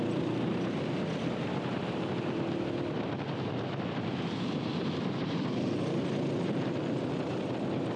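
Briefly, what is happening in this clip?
Twin-engine ProKart running at speed on track, heard from an onboard camera with strong wind noise on the microphone. The engine note comes and goes under the wind.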